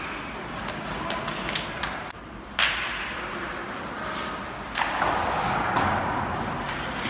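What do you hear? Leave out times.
Ice hockey game in an arena: steady crowd noise with sharp knocks of sticks and puck.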